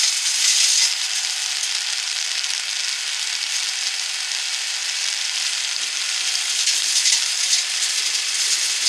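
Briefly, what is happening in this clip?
Heavy rain hissing steadily, with a New Holland TS115 tractor's side-arm flail hedge cutter working a hedge.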